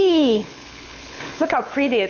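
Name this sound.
frying pan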